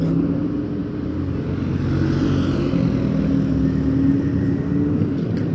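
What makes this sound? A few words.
reversing alarm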